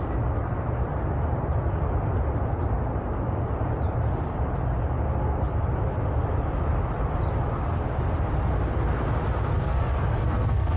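Steady outdoor background rumble, a low even noise with no distinct event in it, swelling slightly near the end.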